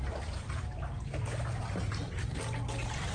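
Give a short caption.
Water poured from a plastic dipper into a metal basin, trickling and splashing, with a few light knocks.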